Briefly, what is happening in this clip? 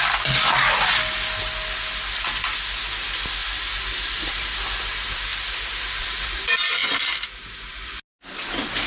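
Jackfruit strips deep-frying in oil in a steel pan, with a steady sizzle, and a metal slotted ladle stirring and clinking against the pan.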